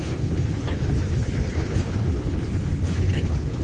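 Vintage two-axle passenger coaches rolling slowly past on track: a steady low rumble of steel wheels on rail with a few faint clicks and squeaks.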